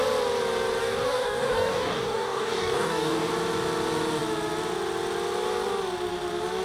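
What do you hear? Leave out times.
Four brushless motors (RCTimer 2300 kV) spinning 5x3 carbon props on a 250-size H4 FPV quadcopter, heard from its onboard camera: a loud, continuous hum of several close tones whose pitch wavers up and down with the throttle.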